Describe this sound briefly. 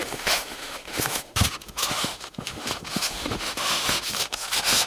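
Close rustling, crinkling and scraping of packing material and a cardboard box as a snow globe is packed away.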